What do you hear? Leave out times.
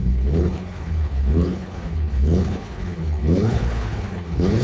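BMW E30 318iS four-cylinder heard through a self-built stainless steel exhaust: new pipework from the catalytic converter back, the original centre muffler and a universal rear silencer with a 70 mm tailpipe.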